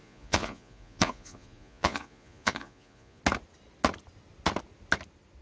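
Cleaver chopping a goose carcass, ribs and bone included, on a round wooden chopping block: about nine sharp strikes at a steady pace, roughly one and a half a second.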